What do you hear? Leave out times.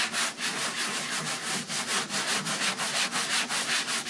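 Hand sanding of a painted, texture-coated particle board furniture top with a sanding pad.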